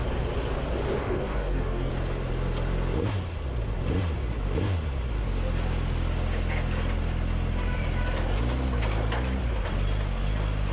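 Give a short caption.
Sport motorcycle's engine under way, mostly running steadily at low revs.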